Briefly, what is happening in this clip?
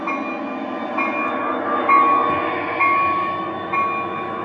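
Simulated EMD 16-645E3 diesel locomotive sound from a Zimo sound decoder, played through small loudspeakers inside a G-scale GP40 model. The engine runs steadily.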